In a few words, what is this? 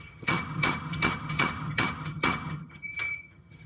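gunshots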